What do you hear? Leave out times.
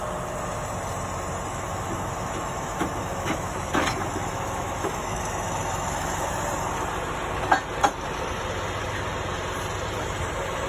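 Heavy truck diesel engine idling steadily, with sharp metallic clanks of tow chains against the steel underlift several times.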